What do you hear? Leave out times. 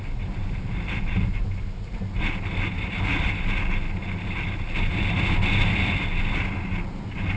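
BMW E30 drift car's engine idling with a steady low rumble, under wind noise on the microphone.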